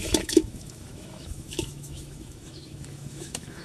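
Garlic cloves and onion pieces dropping from a plastic bowl into a clay pot of hot water: a few small splashes and light taps in the first half-second, then only faint background.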